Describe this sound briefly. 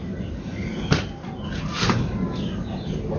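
Light knocks and taps from handling, as grated young coconut is dropped by hand into a plastic blender jar.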